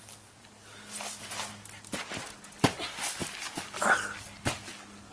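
A dog barking and whining a few times, mixed with scattered short thuds.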